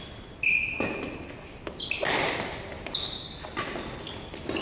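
A badminton rally: rackets striking the shuttlecock in sharp pops, the loudest about two seconds in, and sneakers squeaking briefly on the court floor several times.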